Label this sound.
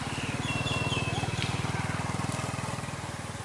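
vehicle engine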